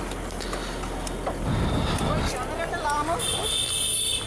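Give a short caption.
Motorcycle engine idling, low and steady.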